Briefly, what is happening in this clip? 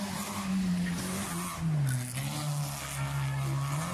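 Rally car engine running loud at high revs.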